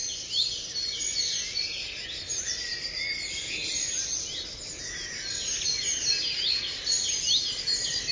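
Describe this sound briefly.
Woodland ambience.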